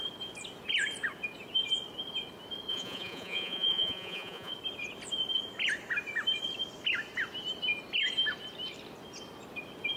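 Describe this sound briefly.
Birds chirping and calling, with many short chirps and quick falling whistles over a steady high-pitched trill.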